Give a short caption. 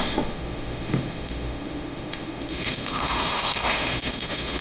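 Close-miked eating of a lettuce wrap with boiled pork.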